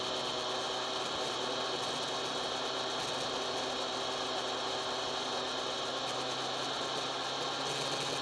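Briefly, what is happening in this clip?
Kawasaki ZX-10R inline-four engine running at a steady cruise under way.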